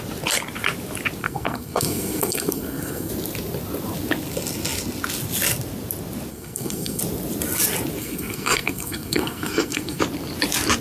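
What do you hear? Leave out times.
Close-miked chewing of chocolate sand cake with a crispy crunch layer inside: a running stream of small crisp crackles and wet mouth sounds.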